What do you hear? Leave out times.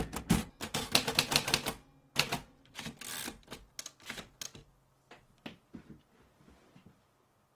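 Royal manual typewriter typed on rapidly, key strikes clattering in quick runs.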